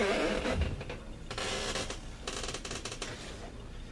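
A cigar being lit and puffed: two short bursts of hissing about a second apart, the second with a rapid crackle.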